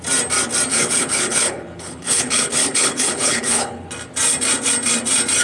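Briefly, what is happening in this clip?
Hand file scraping across the steel teeth of a Wood-Mizer LT15 bandsaw blade, sharpening them.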